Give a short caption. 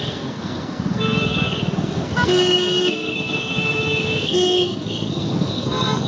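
Vehicle horns honking again and again in dense motorcycle and car traffic, over a steady rumble of engines and road noise heard from a moving motorbike.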